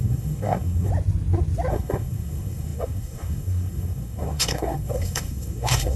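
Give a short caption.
Spurfowl pecking and scratching at seed on a wooden stump: soft, irregular taps and clicks.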